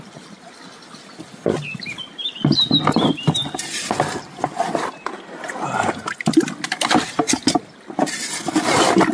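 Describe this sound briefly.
A small shovel digging wet gravel in a shallow stream and tipping it into a plastic gold pan: irregular scraping, stones clattering and water splashing, with a few sharp knocks.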